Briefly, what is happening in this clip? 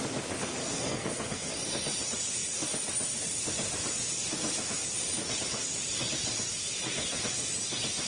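JR East 189 series electric multiple unit running along the platform. It opens with a steady low hum.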